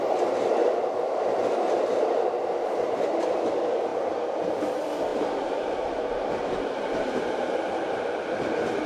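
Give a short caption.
A JR East E233-series 7000-subseries electric train pulls into the platform.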